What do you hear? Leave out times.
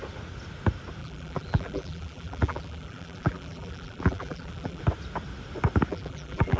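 Basketball dribbled on an outdoor asphalt court.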